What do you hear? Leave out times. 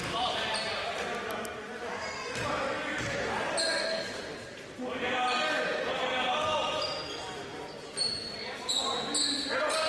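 Basketball game in play in an echoing school gym: the ball bouncing on the hardwood floor, sneakers squeaking, and players and spectators shouting.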